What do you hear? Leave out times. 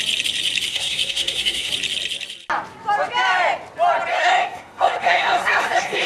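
Rattles shaken in a fast, even rhythm, fading out.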